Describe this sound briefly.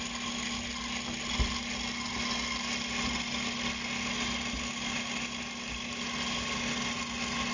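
Electric motor whine from a scale radio-controlled Caterpillar 5110B excavator model as it drives on its tracks.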